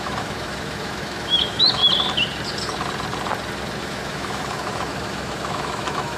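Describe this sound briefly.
Male blue-and-white flycatcher singing: two short phrases of quick, high, gliding notes.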